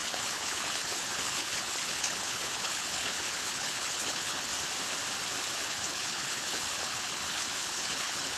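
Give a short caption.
Heavy rain falling steadily on the roof, heard from inside a camper as an even, continuous hiss.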